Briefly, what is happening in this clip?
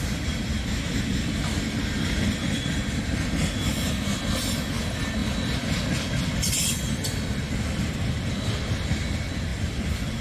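CSX freight train rolling past: a steady low rumble of wheels on rail.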